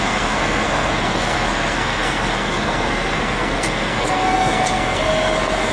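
Steady rolling noise of a passenger train of coaches pulling out of the station. Two short faint tones, the second a little lower than the first, come a little past the middle.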